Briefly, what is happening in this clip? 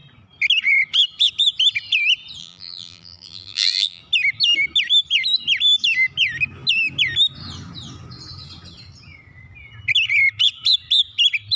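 Oriental magpie-robin (kacer) singing.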